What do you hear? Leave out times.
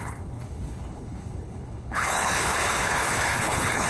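A powered pole-mounted cutter runs as it cuts into brush, in two bursts.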